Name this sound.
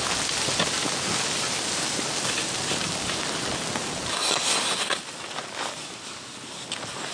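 tent stake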